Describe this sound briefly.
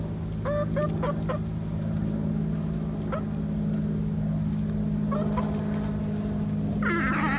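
Chickens clucking: a few short calls.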